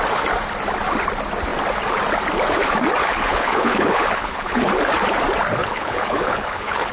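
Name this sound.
waves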